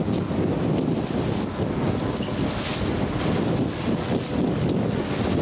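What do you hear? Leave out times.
Wind buffeting the microphone on the deck of a schooner under sail, a loud, steady rushing rumble.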